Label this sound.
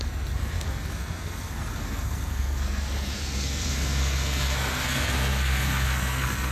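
car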